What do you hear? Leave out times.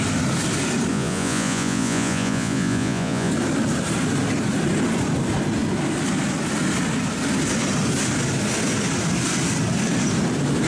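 Freight trains passing at speed: first a long intermodal train of container and swap-body wagons rumbling by, with the wheels knocking repeatedly over the rail joints.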